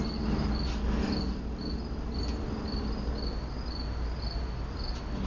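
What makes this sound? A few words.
cricket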